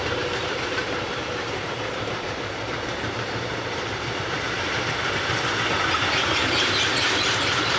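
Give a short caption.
Freight train of tank wagons approaching and passing close by on electrified track.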